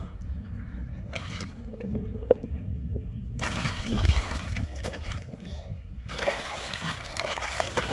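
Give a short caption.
Water splashing and sloshing in stretches as hands work in shallow water and mud, with scattered small knocks.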